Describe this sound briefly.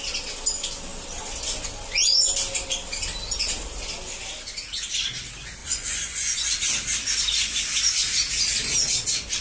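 A roomful of caged canaries and European goldfinches chirping and twittering together without pause, with wings fluttering now and then.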